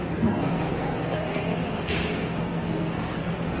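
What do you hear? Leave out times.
Two people eating big breakfast sandwiches: quiet chewing and mouth sounds over a steady low hum in the room.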